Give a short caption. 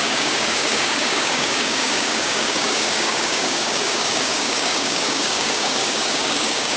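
Small waterfall, its water falling and splashing in a steady, unbroken rush.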